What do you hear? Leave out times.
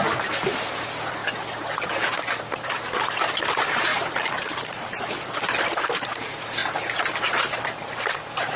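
A freshly caught mackerel flapping and slapping on wet wooden jetty boards while it is handled, an irregular run of quick wet patters and splashes.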